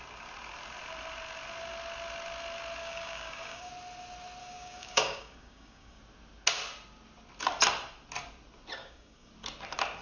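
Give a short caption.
Mechanical clicks of a Marantz CP430 portable cassette deck being operated: transport keys pressed and the cassette door and cassette handled, in small groups of sharp clicks.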